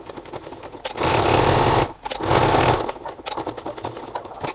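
Domestic sewing machine stitching through canvas in two short runs: one starting about a second in, a brief pause, then a shorter run. Light clicks and fabric rustling around them.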